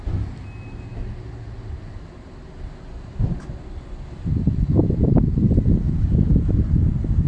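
Wind buffeting the microphone: a low rumble that turns into a loud, uneven rumble about four and a half seconds in.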